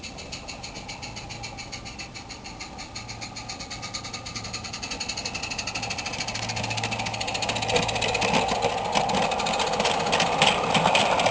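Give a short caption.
Roundhouse Elsa live-steam locomotive exhausting through a Summerlands chuffer.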